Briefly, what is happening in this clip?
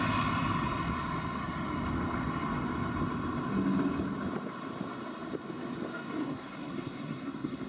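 Volvo EC250E excavator's diesel engine working through demolition.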